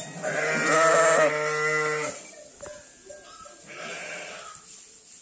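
Sheep bleating: one long, loud bleat about half a second in, followed later by softer bleats.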